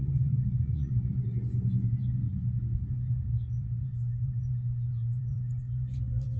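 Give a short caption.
A steady low mechanical hum, with faint scattered light clicks and rustles over it.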